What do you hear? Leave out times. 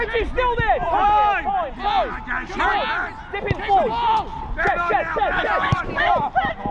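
Several men shouting and calling to one another during a soccer match, the words indistinct and overlapping.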